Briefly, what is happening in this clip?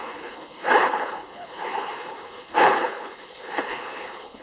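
Footsteps on rocks and loose stones, with irregular knocks and scrapes.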